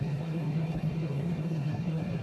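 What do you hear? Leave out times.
Combine harvester engine and unloading auger running at a steady drone while wheat is unloaded, heard from inside the cab.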